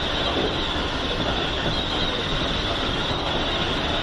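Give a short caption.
Keikyu 1000-series electric train running at speed, heard from inside the leading car: a steady rumble of wheels on rails with a thin high squeal throughout.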